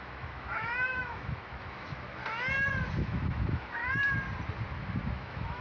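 Domestic cat meowing over and over, about five separate meows a second or so apart, each one rising then falling in pitch, the last one faint. Low thumps sound in between, about halfway through.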